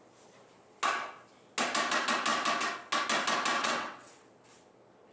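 A single sharp knock, then a quick run of sharp taps with a slight ring, about seven a second for roughly two seconds.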